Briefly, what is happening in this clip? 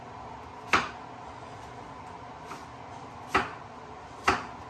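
Kitchen knife chopping peeled pumpkin on a wooden cutting board: six sharp knocks of the blade striking the board at uneven intervals, over a steady background hum.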